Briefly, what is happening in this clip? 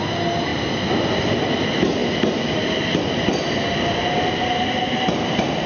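SAT721 series electric train pulling away from the platform, its motor whine rising slowly in pitch as it gathers speed, over the rumble and clacking of wheels on rails.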